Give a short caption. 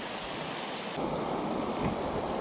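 Shallow creek water rushing steadily over a rocky riffle.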